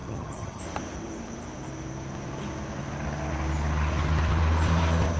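A low engine hum passes by. It swells from about halfway through, is loudest near the end, then fades. Under it runs a steady high-pitched tone, with a few faint, short, high chirps.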